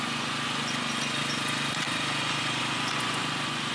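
An engine idling steadily, a low even hum with a fast regular pulse. Two faint clicks come about two seconds in.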